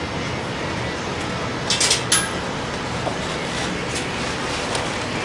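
Steady outdoor background noise of a marina, with a brief clatter of a few sharp knocks about two seconds in.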